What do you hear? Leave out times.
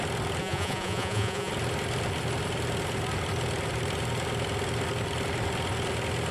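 Antique belt-driven circular sawmill running, with the engine that drives it chugging steadily. Over it, the blade whines higher as it cuts through a log.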